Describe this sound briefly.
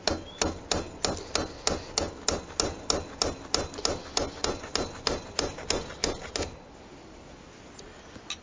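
Hammer tapping a small chisel against a seized, corroded float-bowl screw on a Kawasaki ZX-6R carburettor bank to start the screw turning.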